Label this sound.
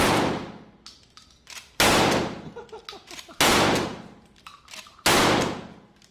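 shotgun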